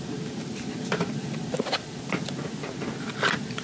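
A handful of light, sharp clicks and taps, the loudest about three and a half seconds in, as an iPad mini's LCD panel is handled and set into place in the housing.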